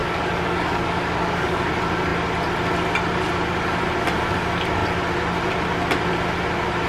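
Steady room hum and hiss at an even level, with a few faint small clicks over it.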